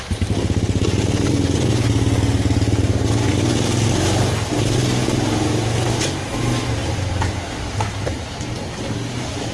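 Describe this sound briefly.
A small motorcycle engine running nearby.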